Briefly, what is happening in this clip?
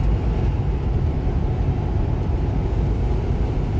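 Steady low rumble of a semi truck's engine and tyres on the highway, heard from inside the cab while driving.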